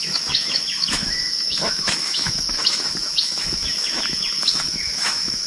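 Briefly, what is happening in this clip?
Forest ambience: a steady high-pitched insect drone with birds chirping now and then, and footsteps crunching and brushing through undergrowth.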